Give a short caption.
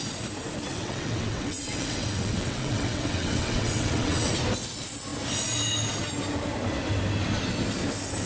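Double-stack intermodal train's well cars rolling past close by, a steady loud rumble and clatter of steel wheels on rail, with high-pitched wheel squeal that comes and goes.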